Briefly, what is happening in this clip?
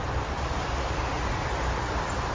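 Forest ambience: a steady rustling hiss over a low rumble, with scattered faint, short, high bird chirps.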